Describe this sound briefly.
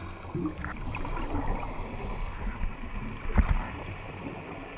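Underwater ambience heard through a camera's dive housing: a constant low rumble of water with irregular gurgling bursts of scuba exhaust bubbles.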